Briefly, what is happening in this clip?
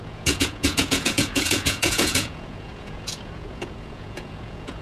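Metal parts of a pedestal fan's motor housing being worked loose and taken off by hand.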